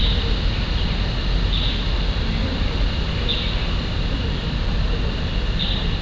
National Chi Nan University, Puli Township - In the Plaza
In the school's Square, Birdsong
Puli Township, Nantou County, Taiwan, 30 April 2015, 14:38